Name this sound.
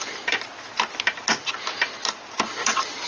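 car parts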